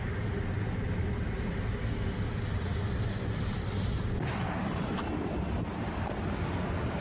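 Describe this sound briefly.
Car engine and road noise heard from inside the cabin of a moving car: a steady low hum with road rumble.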